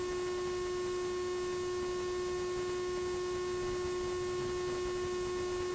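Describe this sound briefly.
A steady, unbroken droning tone with several fainter higher tones above it, unchanging in pitch and loudness.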